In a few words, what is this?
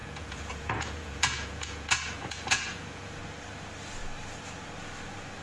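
metal ring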